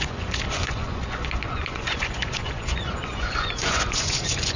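A raccoon foraging among rocks and shells on the shore: scattered light clicks and taps, with a few short, faint bird chirps.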